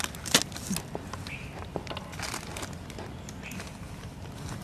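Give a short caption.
Dried red chilli being crumbled by hand.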